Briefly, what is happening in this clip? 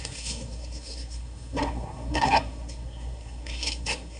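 Scissors cutting cardboard in irregular snips, with the rasp and clicks of cardboard pieces being handled.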